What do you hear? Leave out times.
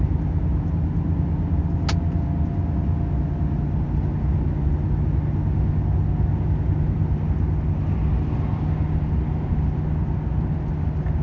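Volvo FH 500 truck's 13-litre straight-six diesel running steadily under road noise: a low, even drone.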